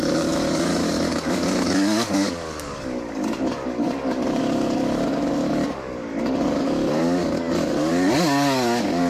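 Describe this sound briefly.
Suzuki RM 125 single-cylinder two-stroke motocross bike ridden hard, its engine revving up and dropping back over and over as the rider works the throttle and gears.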